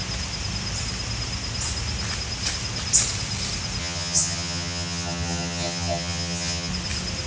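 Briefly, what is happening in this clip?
Outdoor pond ambience: wind rumbling low on the microphone, with a steady high-pitched tone running throughout and a few faint scattered ticks.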